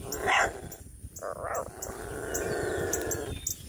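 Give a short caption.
Animal calls.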